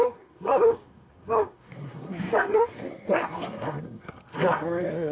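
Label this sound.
dog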